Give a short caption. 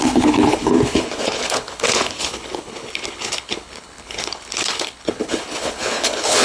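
Rustling and crinkling of packaging as a boxed airsoft minigun is unpacked and handled, with scattered clicks and knocks of its plastic parts.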